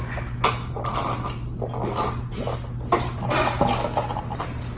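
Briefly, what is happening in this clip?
Close-up mukbang eating sounds: a person chewing seafood boil, with scattered crinkles of plastic gloves and a plastic bag, over a steady low hum.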